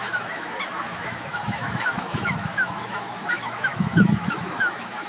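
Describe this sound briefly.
Mute swan on its nest making soft, low calls while tending its eggs.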